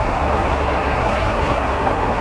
Dablice cemetary
magpies in the high trees of the cemetary in Dablice disctric, 27 December 2009
Prague-Ďáblice, Czech Republic